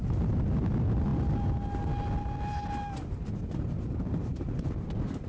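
A steam locomotive's whistle sounds one steady note for about two seconds, over heavy low rumble with wind on the microphone.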